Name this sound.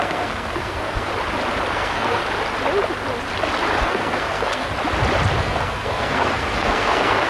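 wind and water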